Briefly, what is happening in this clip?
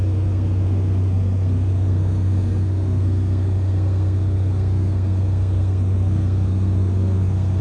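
Steady low drone of a small aircraft's engine heard from inside the cabin, running evenly at cruise.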